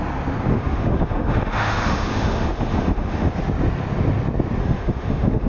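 Wind buffeting the microphone over the rumble of a moving motorcycle, heard from the bike itself, with a brief rushing hiss about two seconds in.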